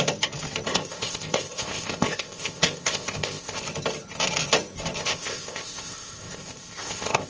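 A socket tool working a screw on a rusty gas-furnace mounting bracket: irregular small metallic clicks and taps, with a sharper knock near the end.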